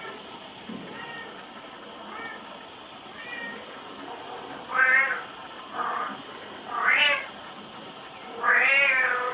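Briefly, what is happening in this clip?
Young Bengal kittens mewing.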